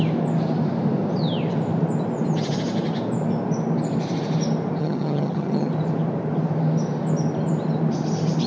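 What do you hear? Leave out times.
Songbirds chirping again and again, with a few quick falling whistles, over a steady low rumble of city traffic.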